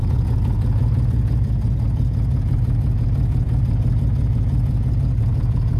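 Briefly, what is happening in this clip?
Honda CBX 1000's air-cooled inline-six engine idling steadily as it warms up.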